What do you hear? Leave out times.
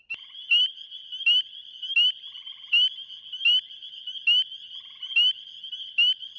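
Spring peepers calling.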